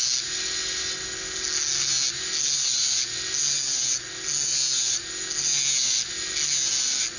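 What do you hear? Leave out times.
Two electric dental handpieces running with a steady whine, one spinning a carborundum disc and the other a bur.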